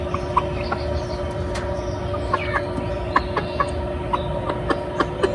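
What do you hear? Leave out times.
A small flock of backyard hens clucking softly, many short calls scattered irregularly. A steady hum lies underneath.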